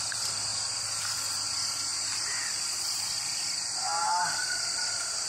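Steady high-pitched chirring of crickets and other night insects, with a brief faint call about three and a half seconds in.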